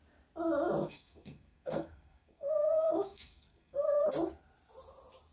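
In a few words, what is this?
dog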